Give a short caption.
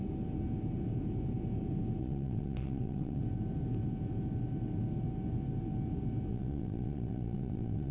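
Jet airliner cabin noise during the climb after takeoff: a dense, steady rumble of engine and airflow heard from inside the cabin, with a thin, steady high whine over it.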